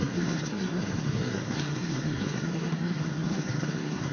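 Steady cabin noise of a Boeing 737 slowing on the runway after touchdown, heard inside the cabin by the wing: the engines' even drone with a low hum over rushing air.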